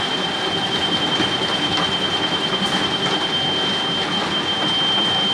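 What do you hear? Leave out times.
Ready-mix concrete truck running while wet concrete pours down its chute.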